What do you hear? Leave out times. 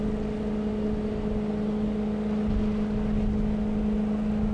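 Steady engine hum from a vessel on the water, holding an unchanging low drone, with wind rumbling on the microphone.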